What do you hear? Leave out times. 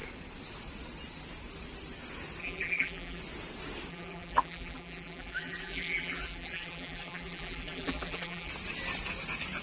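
Steady, high-pitched drone of insects such as crickets.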